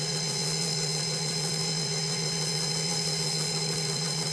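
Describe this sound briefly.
Emco Unimat 3 mill running with a steady motor hum and high whine while an end mill takes a facing pass across an aluminium casting.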